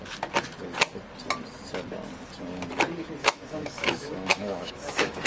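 A self-inking rubber stamp being pressed down again and again onto envelopes on a glass-topped table: around ten sharp clacks at uneven intervals, roughly two a second.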